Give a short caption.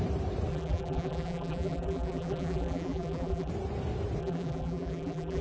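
Steady low rumbling noise with no clear pitch, like a distant engine or traffic drone.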